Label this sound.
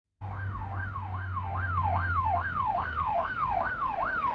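siren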